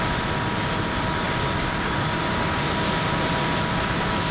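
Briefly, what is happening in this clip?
Electric motor and propeller of a Bixler RC model plane running steadily, with a thin motor whine over a loud rush of air noise.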